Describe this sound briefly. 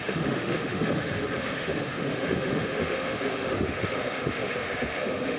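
Airbus H145 helicopter climbing away overhead just after takeoff: the steady, loud rush of its main rotor and twin turbine engines.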